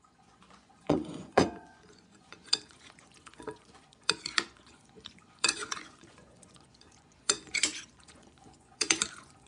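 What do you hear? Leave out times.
Metal spoons clinking and scraping against a ceramic bowl while mixing raw chicken wings in their marinade.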